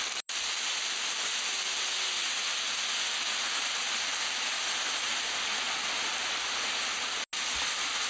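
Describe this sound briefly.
Chillies, green leaves and ground spices sizzling as they fry in hot oil in a large metal wok, a steady hiss. It drops out abruptly for an instant a few times.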